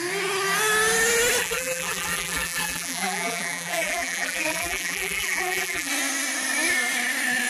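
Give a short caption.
Nitro RC monster truck's small two-stroke glow engine revving up and down over and over as it is driven, its high-pitched whine rising and falling with the throttle.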